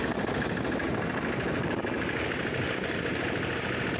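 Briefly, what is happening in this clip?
Engine van (motorised van rickshaw) under way, its engine running steadily with road noise.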